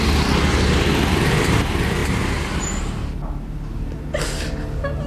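Motorcycle engine running as two riders pull away; it fades out about two and a half seconds in. Then a woman whimpers and sobs in short broken cries.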